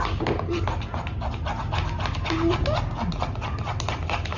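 A plastic spoon stirring and scraping a thick toothpaste-and-salt mixture in a plastic bowl, giving many small irregular clicks and taps, over a steady low hum.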